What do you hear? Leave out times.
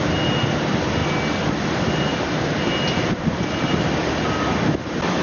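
Steady harbour ambience: a continuous rumble of distant traffic and port machinery with wind on the microphone, and faint short beeps now and then.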